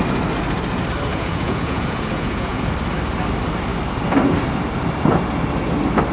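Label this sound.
railway wagons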